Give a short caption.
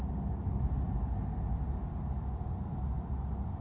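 Steady low rumble of a 2013 Dodge Dart with a 1.4-litre turbo engine, heard from inside the cabin while driving.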